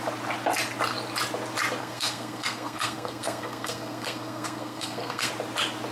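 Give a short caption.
Close-miked chewing of a large mouthful of rice in black bean sauce.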